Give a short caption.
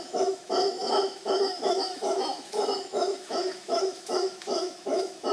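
Mantled howler monkey howling.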